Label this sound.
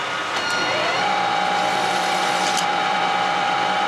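lathe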